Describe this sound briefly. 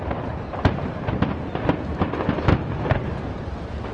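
Aerial fireworks shells bursting in quick succession.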